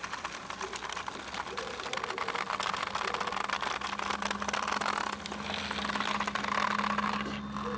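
Battery-powered toy train's small electric motor and plastic gears running as it rolls along plastic track, with a fast, continuous clicking rattle.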